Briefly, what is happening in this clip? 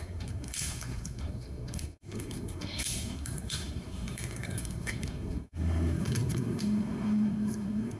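Eggshells cracking with a few sharp clicks as eggs are broken into foil baking tins of batter. Later a steady low hum, with a couple of clicks, as a baked tin is handled by the oven.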